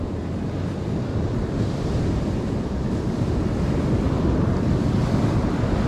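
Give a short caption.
Ocean surf breaking and washing on the shore, a steady wash of noise, with wind on the microphone.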